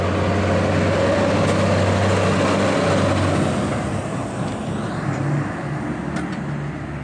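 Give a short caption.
Volkswagen log truck with a loaded trailer driving past close by.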